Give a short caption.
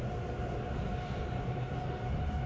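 Kawasaki Nippon Sharyo C751B metro train running at speed, heard from inside the carriage.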